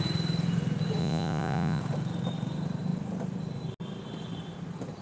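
Steady low hum of a vehicle engine running, with an even hiss over it; the sound cuts out for an instant about four seconds in.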